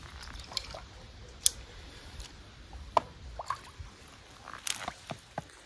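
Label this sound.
fish landing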